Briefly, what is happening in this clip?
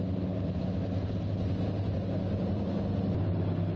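Engines of nori fishing boats running steadily as the boats pass at speed.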